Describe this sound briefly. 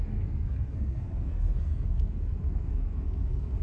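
Steady low rumble of a car's engine and road noise heard from inside the cabin while driving slowly.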